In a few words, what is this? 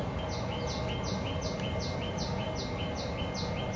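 bird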